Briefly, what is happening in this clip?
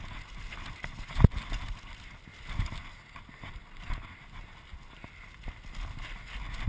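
Mountain bike descending a rough, wet trail at speed.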